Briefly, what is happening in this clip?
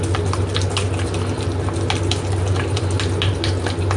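Wooden chopsticks stirring minced meat in a bowl, ticking lightly against the bowl's side many times.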